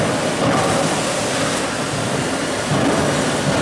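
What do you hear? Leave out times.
Loud din of a forging shop floor.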